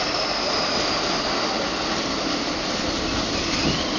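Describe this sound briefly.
A Keikyu Line electric commuter train passing on the track.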